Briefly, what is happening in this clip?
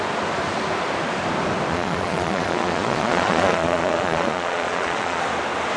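Steady rush of sea water churned along the hull and wake of the moving coastal ship MS Nordkapp, mixed with wind over the open deck.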